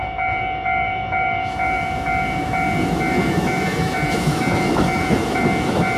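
A Japanese railway level-crossing bell rings steadily, about two dings a second. From about one and a half seconds in, a Kotoden electric commuter train passes over the crossing and its rushing rumble rises under the bell.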